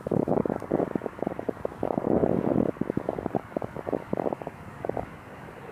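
Wind buffeting the phone's microphone in irregular rumbling gusts, dying down about five seconds in to a faint steady hiss.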